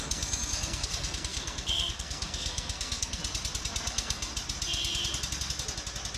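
A motor vehicle's engine idling close by, with a fast, even chugging pulse.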